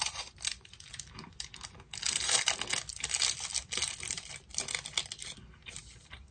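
Biting and chewing a Violet Crumble honeycomb chocolate bar: crisp crunching of the hard honeycomb in several bursts, mixed with crinkling of its wrapper.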